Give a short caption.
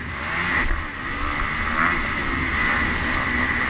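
Kawasaki KX250 motocross bike engine revving up and down repeatedly as it is ridden hard around the track, with brief drops in throttle, over wind rushing on an onboard microphone.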